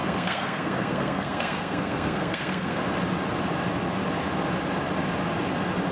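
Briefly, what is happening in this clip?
Steady loud running noise of industrial machinery, a waste extraction and shredding unit beside a die cutter.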